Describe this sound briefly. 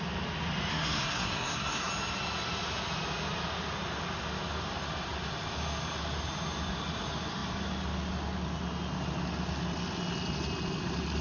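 Turbofan engines of a taxiing Embraer ERJ regional jet running at low power.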